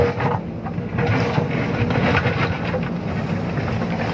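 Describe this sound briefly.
JCB backhoe loader's diesel engine running steadily under load.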